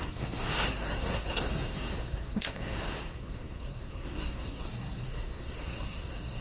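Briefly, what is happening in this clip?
Steady high-pitched insect chorus, with a few sharp clicks from a spinning rod and reel being handled.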